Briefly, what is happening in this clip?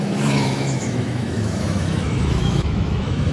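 Road traffic noise heard while moving along a street.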